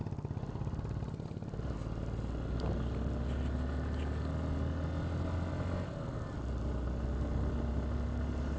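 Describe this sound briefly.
Hero XPulse 200 single-cylinder motorcycle engine running on the move, its pitch rising and falling with the throttle.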